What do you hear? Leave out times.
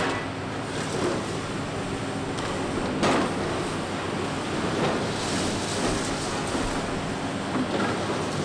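Large Hitachi Zaxis 490 excavator breaking up concrete: the engine runs under load over clanking and scraping of concrete and steel.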